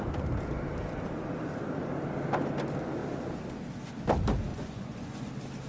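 Hand-husked ears of corn thrown into a wooden wagon box, each landing with a sharp knock, four in all at roughly two-second intervals, over a steady rustle of dry cornstalks and husks.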